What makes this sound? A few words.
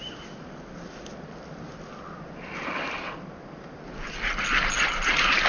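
fish splash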